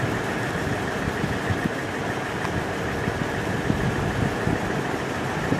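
Pickup truck driving slowly, a steady run of engine and road noise picked up by a microphone mounted on the outside of the truck's body, with a few light thumps.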